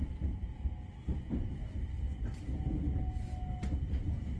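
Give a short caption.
Passenger train running on the rails, heard from inside the car: a loud, steady low rumble with a few sharp clicks of the wheels over rail joints.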